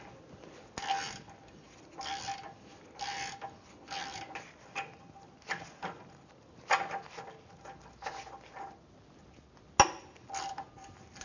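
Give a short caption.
Ratchet wrench with a 13 mm socket backing off the exhaust flange nuts on a flex pipe: short bursts of ratcheting clicks, one after another.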